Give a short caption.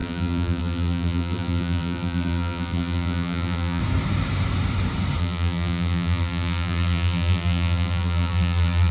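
Airbus A350 twin turbofans, Rolls-Royce Trent XWB, running at low taxi thrust as the airliner rolls slowly past and turns.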